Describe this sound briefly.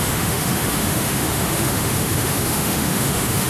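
Whitewater rapids of a mountain river rushing and churning over boulders: a steady, unbroken roar of water.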